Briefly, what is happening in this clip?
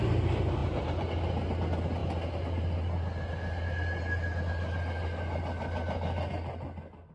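MBTA train approaching and passing close by, with a low steady drone that grows louder as it nears.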